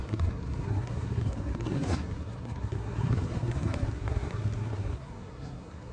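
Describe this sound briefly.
Vehicle driving on a gravel road, heard from inside the cabin.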